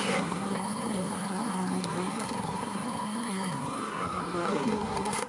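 Corded electric drill with a long spade bit boring through a wooden wall bottom plate, running loud and steady. Its motor whine drops in pitch about half a second in as the bit bites into the wood, rises and falls again near the end, then the drill stops.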